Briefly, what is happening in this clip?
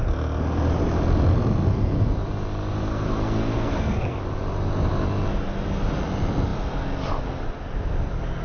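Motorcycle engine pulling away and accelerating.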